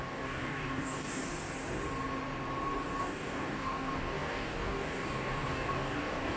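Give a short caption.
Washington Metro train running between stations, heard from inside the car.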